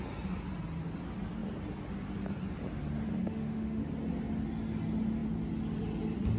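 Steady din of a crowded indoor water-park hall: a low rumble with a constant hum under a reverberant wash of distant swimmers and water. A few sharp clicks come near the end.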